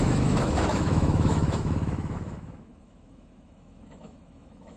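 JCB backhoe loader's diesel engine running loudly at close range as the machine drives by, then dropping away about two and a half seconds in to a faint, distant engine sound.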